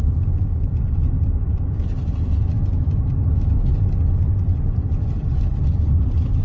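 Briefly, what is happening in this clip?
Steady low rumble of a car driving on a paved road, heard from inside the cabin: engine and tyre noise.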